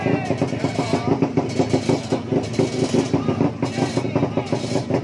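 Drag-race motorcycle engines running, mixed with voices over a constant crowd din.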